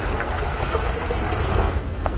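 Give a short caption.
Small rocky creek running over stones and boulders: a steady rush and trickle of flowing water.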